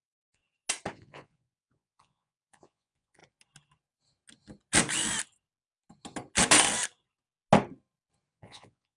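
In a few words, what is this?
cordless drill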